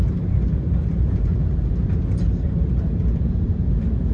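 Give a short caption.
Cabin noise of an Embraer E190 rolling on the runway: a steady, loud, deep rumble from its GE CF34-10E turbofans and the wheels.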